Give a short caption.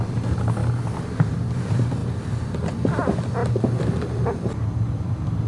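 Two-week-old Boxer puppy whimpering.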